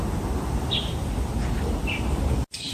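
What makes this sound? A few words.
sparrow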